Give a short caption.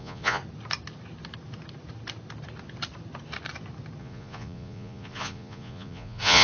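Scattered light clicks and knocks of parts and bolts being handled and fitted while the lawnmower engine is reassembled.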